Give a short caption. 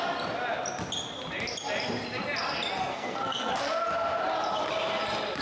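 Basketball bouncing on a wooden gym floor, a scatter of short knocks, under the voices of players and onlookers calling out, echoing in a large hall.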